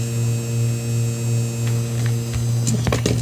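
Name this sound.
hum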